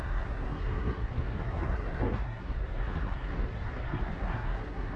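Steady road and wind noise from a moving vehicle, a heavy low rumble with wind buffeting the microphone.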